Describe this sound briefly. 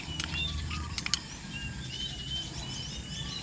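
Small birds chirping steadily in the background.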